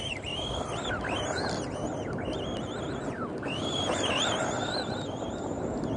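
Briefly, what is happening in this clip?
Tamiya Blitzer Beetle RC buggy's brushed Super Stock BZ electric motor on a 2S battery whining.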